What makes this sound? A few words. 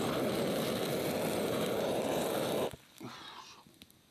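gas torch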